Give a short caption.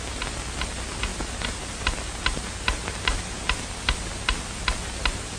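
Ornate mantel clock ticking faintly.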